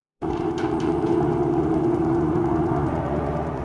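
A steady mechanical hum with one strong held tone, which fades out near the end. It cuts in from dead silence just after the start.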